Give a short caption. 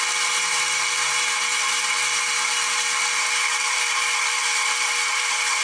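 Lathe motor running with a steady high whine while the spinning cast cholla-skeleton blank is sanded and polished by hand.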